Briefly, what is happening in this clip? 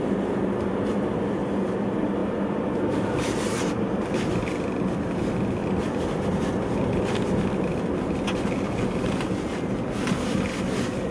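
A car driving slowly, heard from inside the cabin: a steady hum of engine and tyre noise.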